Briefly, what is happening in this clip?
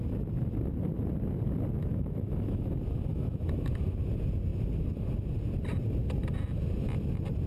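Wind rushing over the camera microphone on a rigid-wing hang glider in flight: a steady, loud, low rushing noise, with a few brief faint ticks.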